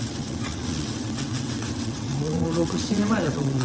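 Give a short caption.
Metal spatulas scraping and tapping on a hot steel teppan griddle as fried rice is stirred and gathered, over a light sizzle.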